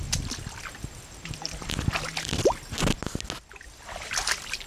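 Footsteps squelching and sloshing through wet mangrove mud and shallow puddles. A quick run of sharp wet pops and clicks comes between about two and three and a half seconds in.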